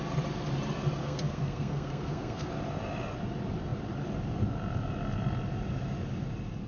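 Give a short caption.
Car running at low speed, heard from inside the cabin: a steady low engine hum over road noise, with a few faint clicks.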